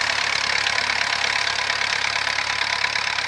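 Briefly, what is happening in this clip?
McCormick B275 tractor's four-cylinder diesel engine running steadily.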